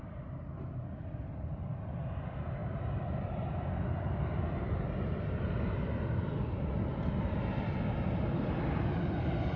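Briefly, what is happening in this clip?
A twin-engine widebody jet airliner passing low overhead on approach.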